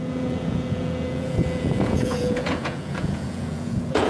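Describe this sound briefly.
The 2005 Hyundai 180LC-7 excavator's Mitsubishi six-cylinder turbo diesel engine runs steadily as the hydraulics work the boom, stick and bucket. Sharp knocks stand out over it.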